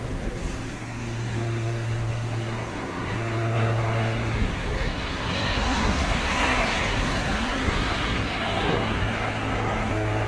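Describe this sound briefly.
Four Rolls-Royce AE 2100 turboprop engines and six-bladed propellers of a C-130J Super Hercules on approach.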